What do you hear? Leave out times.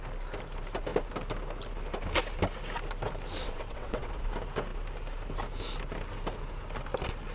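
Eating from a styrofoam takeout container: a plastic fork scraping and clicking against the foam, with chewing. Scattered short clicks and scrapes.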